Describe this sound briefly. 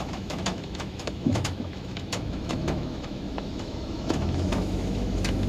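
Raindrops tapping on a car's windshield and body, heard from inside the cabin as many sharp ticks over a steady hiss.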